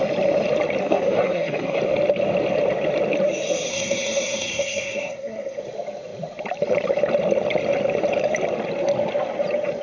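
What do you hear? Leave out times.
Scuba breathing through a regulator, heard underwater.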